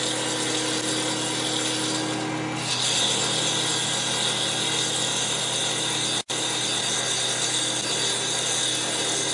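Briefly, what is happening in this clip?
CNC wood lathe cutting a spinning baseball bat blank with a motor-driven circular saw blade instead of a carbide cutter: a steady whine with the hiss of the blade shaving wood.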